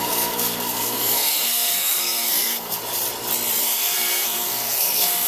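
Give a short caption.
Bench grinder running with a polycarbonate mirror sheet pressed against its wheel, grinding the plastic edge to shape. The rasping grinding noise varies in strength over the motor's steady hum.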